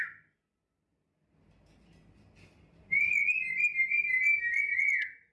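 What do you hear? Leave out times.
Black-capped lory calling.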